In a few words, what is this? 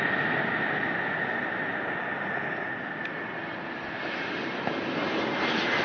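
airplane engine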